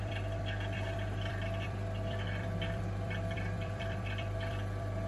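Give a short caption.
OCA vacuum laminating machine running its vacuum stage, its vacuum pump drawing down the laminating chamber.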